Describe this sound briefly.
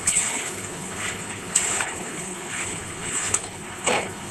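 Metal spatula stirring and scraping a thick mix of bottle gourd greens and vegetables around a kadai, with about seven sharp, irregular scrapes and knocks against the pan over a steady low background noise.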